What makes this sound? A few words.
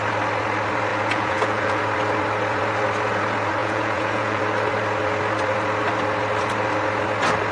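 hum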